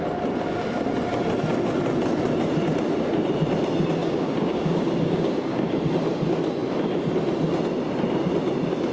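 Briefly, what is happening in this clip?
Container freight train hauled by an EF81 electric locomotive running through, its wheels clicking over the rail joints as the flatcars pass.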